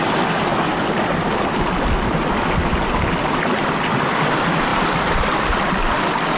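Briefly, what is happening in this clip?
Shallow creek water running over flat stone ledges and rocks in a steady rushing wash.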